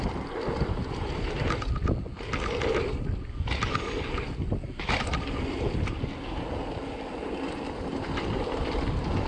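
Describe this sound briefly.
Wind buffeting the microphone over an uneven rumble and rattle from a mountain bike riding down a trail.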